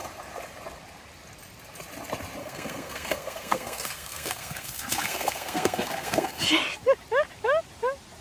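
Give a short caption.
A dog wading and splashing in a shallow, sandy creek, with irregular splashes from its steps.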